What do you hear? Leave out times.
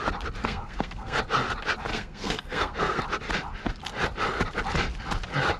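A runner breathing hard and rhythmically at race pace, with quick running footsteps pounding throughout.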